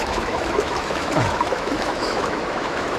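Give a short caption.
Fast, shallow river water rushing steadily through a riffle, heard from within the current.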